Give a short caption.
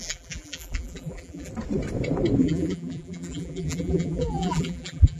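Outdoor handheld recording.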